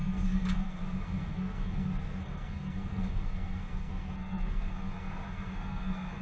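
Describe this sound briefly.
Tyne & Wear Metrocar running, heard from the driver's cab: a steady low rumble with a few faint clicks as it enters and runs through a tunnel.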